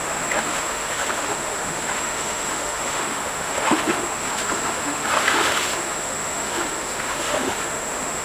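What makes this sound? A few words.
wading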